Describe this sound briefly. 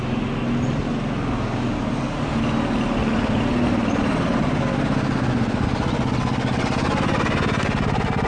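Small step-through motorbike engine running and growing louder as the bike approaches.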